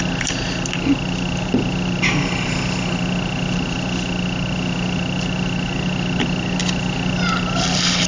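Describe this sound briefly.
Short scrapes and light clicks of nail-stamping tools on a steel stamping plate.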